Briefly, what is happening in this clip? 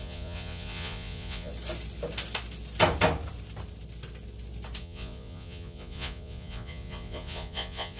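Food sizzling in a frying pan, with metal utensils clattering against pans and dishes.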